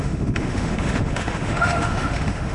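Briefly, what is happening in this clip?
Mountain bike rolling fast down a gravel trail: tyres and frame rattling over the gravel with wind on the camera microphone, and several short pitched whines coming and going along the way.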